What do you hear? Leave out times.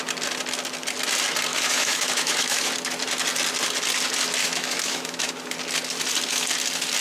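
Dry cake mix pouring out of its bag onto fruit filling.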